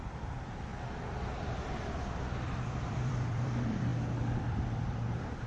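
Road traffic: a passing vehicle's steady engine hum that grows louder around the middle and eases off near the end, over outdoor background noise.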